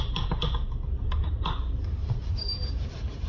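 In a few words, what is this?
handling noise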